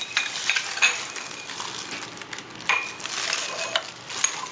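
Ceramic tile samples handled on a granite countertop: sharp hard clinks with a brief ring, near the start, about a second in and about three seconds in, between soft scraping and shuffling of the tiles.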